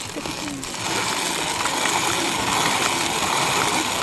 Sound effects > Objects / House appliances
Grinding cumin in La Cancha market in Cochabamba, Bolivia.